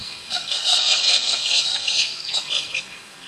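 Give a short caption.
Birds calling in bush ambience.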